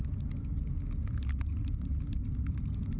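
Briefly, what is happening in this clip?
Sportfishing boat underway in rough sea: a steady, muffled rumble of engine and water. Frequent faint ticks run through it, raindrops striking the camera.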